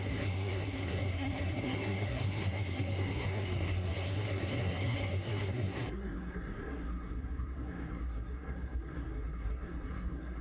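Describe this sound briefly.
Steady jet engine drone and rushing airflow inside a military jet's cockpit, with a steady hum.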